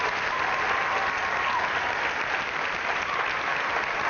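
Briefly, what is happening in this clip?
Audience applauding steadily.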